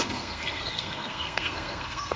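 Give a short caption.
A hand-held digging bar striking and scraping into hard, dry cracked clay.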